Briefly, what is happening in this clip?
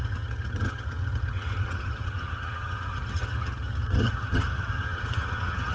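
Dirt bike engine running and revving over rough trail, under a heavy low rumble of wind on the microphone, with several sharp knocks along the way.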